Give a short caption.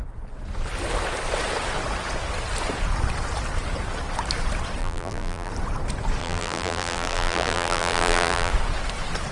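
Rushing, churning water.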